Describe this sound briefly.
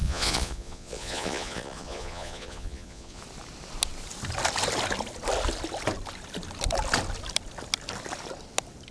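Water splashing and lapping against the side of an aluminium boat while fishing line is hauled in by hand, with irregular swishes and a few sharp clicks.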